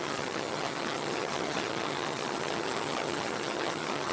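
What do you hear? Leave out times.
Corrugated-box production machinery running: conveyors and a Bobst Expertfold folder-gluer working at speed, a dense steady clatter with a constant hum underneath and a faint high whine.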